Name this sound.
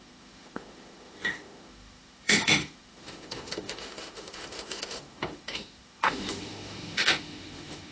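power tool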